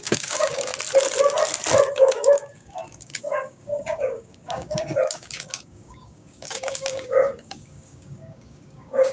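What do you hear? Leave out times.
Plastic snack and coffee packets crinkling as they are handled, in two long spells.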